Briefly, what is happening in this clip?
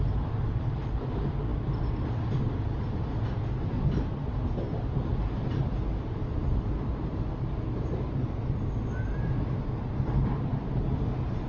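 Passenger train coach running along the track, heard from aboard: a steady low rumble of wheels on rails, with scattered faint sharp clicks.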